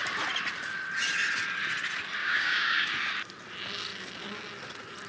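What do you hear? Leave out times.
Griffon vultures squabbling over a deer carcass: harsh hissing and squawking calls in spells.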